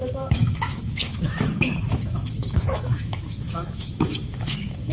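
Volleyball rally: a few sharp slaps of hands and forearms on the ball, about a second apart, with players' short calls and footsteps on the hard court.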